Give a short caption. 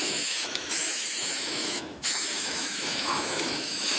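Aerosol spray-paint can spraying white paint in long hissing bursts.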